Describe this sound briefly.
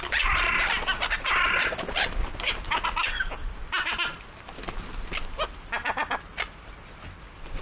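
A feeding flock of gulls, mostly black-headed gulls, calling repeatedly with short harsh calls, with wingbeats as they jostle.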